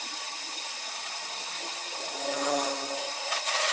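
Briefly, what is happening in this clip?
A drill press turns a hole saw that cuts into a steel motorcycle brake disc, a steady harsh metal-cutting grind with a thin whine.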